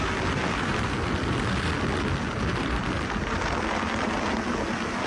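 BMW S1000RR sport bike's inline-four engine and exhaust running at speed, heard as a loud, steady rushing noise.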